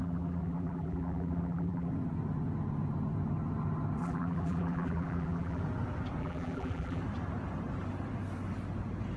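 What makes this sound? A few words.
diesel locomotive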